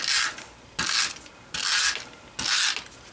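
A hand rubbing over two layered pieces of cardstock, pressing them together: four short rubbing strokes, roughly one a second.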